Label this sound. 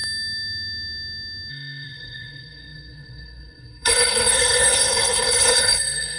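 telephone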